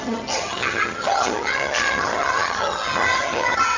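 Schoolchildren chattering in a classroom, many young voices overlapping, over a steady low hum that stops just before the end.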